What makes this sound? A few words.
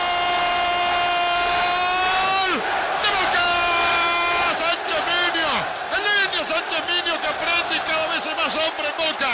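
commentator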